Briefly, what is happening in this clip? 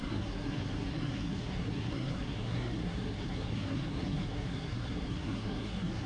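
Cabin noise of a Boeing 777-200ER on descent, heard at a window seat beside its Pratt & Whitney PW4090 turbofan: a steady low rumble of engine and airflow. Over it a faint high whine slowly rises and falls a few times.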